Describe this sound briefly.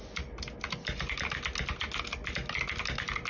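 Typing on a PICTEK 60% wireless mechanical keyboard with clone blue switches.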